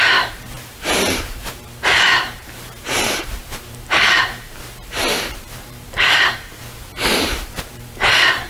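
A woman breathing hard in a steady rhythm, in through the nose and out through the mouth, alternating softer and louder breaths about one a second: a deliberate, oxygenating yoga breath timed to side-to-side twists.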